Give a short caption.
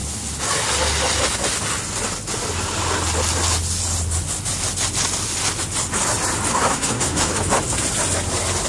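Water from a garden hose spraying and splashing onto a quad bike's tyres and bodywork: a steady hiss that swells and fades as the stream is moved over the machine.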